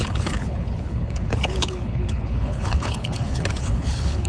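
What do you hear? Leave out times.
A steady low rumble with scattered light clicks and rattles through it.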